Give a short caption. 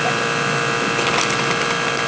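A steady electrical buzzing hum made of several fixed tones.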